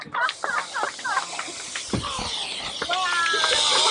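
Propane hissing from a hot air balloon's burner as the pilot works its valves, starting suddenly about half a second in and getting louder toward the end.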